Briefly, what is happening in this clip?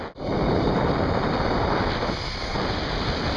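Wind rushing over the microphone and the zipline trolley running along the steel cable during a ride.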